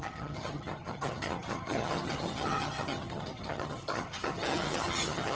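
Steel cattle crush and race clanging and rattling as the gates are worked and cattle push through, a run of metal knocks and crashes that is loudest near the end.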